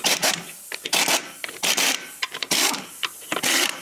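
Pneumatic impact wrench hammering on a tractor's wheel nuts, in five short bursts about a second apart, with lighter clicks between them.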